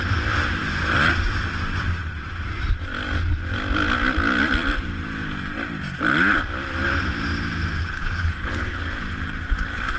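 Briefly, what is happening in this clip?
Kawasaki 250 motocross bike's engine, heard from on the bike, revving up and dropping back over and over, its pitch rising and falling as it is ridden hard around a dirt track.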